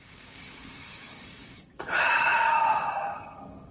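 A man taking a slow, deep meditation breath: a soft breath in lasting about two seconds, then a louder breath out that starts abruptly and fades away over a second and a half.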